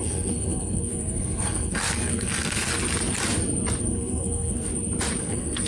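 White tissue being pulled and crumpled in the hands for about a second, then a sharp tap and two fainter clicks.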